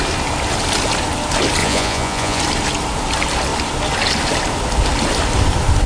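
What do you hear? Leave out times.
Beach ambience: a steady hiss of wind and gently lapping shallow water.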